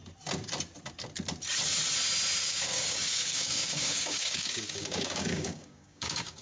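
Cordless drill spinning a flexible shaft extension with a 10 mm socket, running steadily for about three seconds to back out a bolt holding the freezer box. Scattered clicks and plastic knocks come before and after the drill runs.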